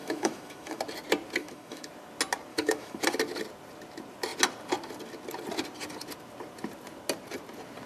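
Irregular plastic clicks and taps of a headlight bulb's wiring connector being worked and pulled off its socket by hand.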